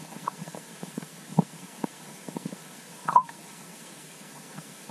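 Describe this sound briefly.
Muffled, irregular low clicks and pops picked up through a submerged camera housing under the ice.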